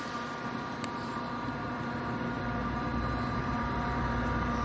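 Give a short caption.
A diesel locomotive idling on a standing passenger train: a steady engine hum with a low rumble and several held tones.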